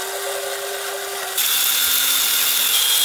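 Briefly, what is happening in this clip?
Small electric motors of a Huina remote-control concrete mixer truck whining steadily as the drum turns to pour concrete down the chute.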